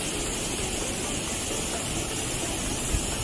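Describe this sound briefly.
Steady rushing of a rocky mountain stream tumbling over boulders in small cascades.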